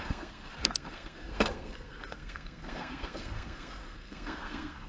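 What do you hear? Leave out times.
Mountain bike on Maxxis tyres rolling over a rocky dirt trail: steady tyre rumble and wind buffeting the camera mic, with scattered clicks and knocks from the bike rattling over rocks.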